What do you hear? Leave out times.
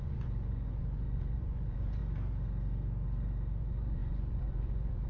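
Bangkok Airport Rail Link train at a station stop.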